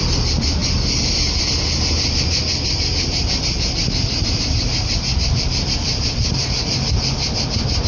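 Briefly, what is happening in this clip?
Chorus of insects buzzing steadily, a high-pitched sound made of very fast pulses.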